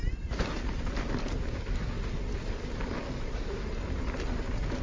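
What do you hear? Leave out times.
Mountain bike riding down a dirt trail: wind buffeting the camera microphone and tyres rolling over the dirt, with scattered rattles and clicks from the bike.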